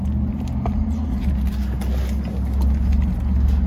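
A steady low rumble of a car idling inside its cabin, with faint wet clicks of someone biting into and chewing a burger.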